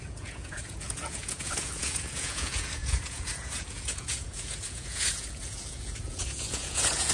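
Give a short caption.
Dog and otter moving over dry leaf litter.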